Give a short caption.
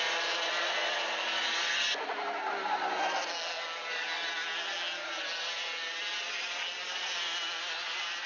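Several Parilla two-stroke racing kart engines running at high revs as the karts lap the track.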